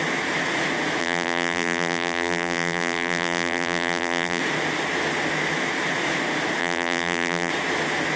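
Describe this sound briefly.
Loud, steady rush of high-speed air from a wind-test blower driving against a fence panel, with no let-up or change in strength.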